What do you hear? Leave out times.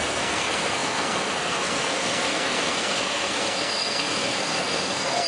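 Freight train hauled by a PKP Cargo ET22 electric locomotive passing close by, its wagon wheels rolling over the rails.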